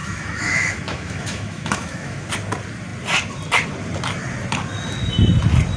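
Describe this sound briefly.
Crows cawing, several short harsh caws.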